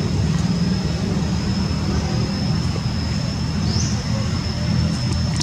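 Outdoor background: a steady low rumble under a thin, steady high-pitched whine, with a few faint ticks and one short rising chirp about three and a half seconds in.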